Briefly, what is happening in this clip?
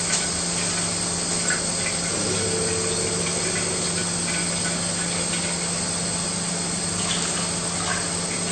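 Kitchen mixer tap opened and water running in a thin stream into a stainless-steel sink.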